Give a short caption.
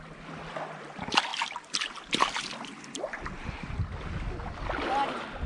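Shallow water splashing and sloshing as a person wades through it.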